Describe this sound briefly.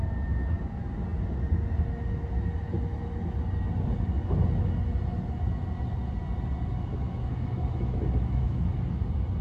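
Cabin running noise of a Ueno-Tokyo Line electric commuter train at speed.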